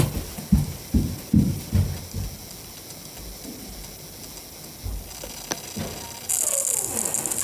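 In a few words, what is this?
footsteps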